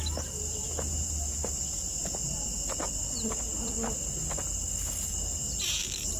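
Steady high-pitched chirring of crickets, with scattered faint light clicks as fingers handle a small metal spring coupler on the model train.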